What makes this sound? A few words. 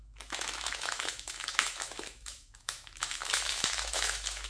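plastic bag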